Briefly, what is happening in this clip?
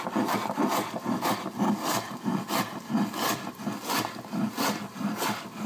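Kitchen knife chopping pear into chunks on a wooden cutting board.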